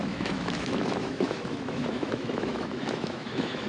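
Footsteps of two walkers on a wet tarmac lane, an irregular run of soft steps over faint outdoor background noise.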